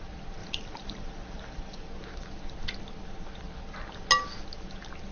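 Wooden chopsticks stirring and lifting wide, slippery Chinese glass noodles through a little sauce and water in a bowl: soft wet squelching and dripping with small light clicks. One sharper click with a brief ring comes a little over three and a half seconds in.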